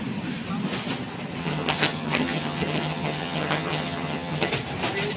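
Passenger train running at speed, heard from on board: a steady rumble of the carriage with sharp clacks of the wheels over the rail joints, several a second.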